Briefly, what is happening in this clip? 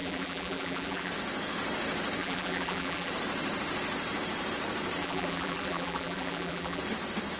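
Stationary concrete pump running, its diesel engine and machinery making a loud, steady mechanical noise.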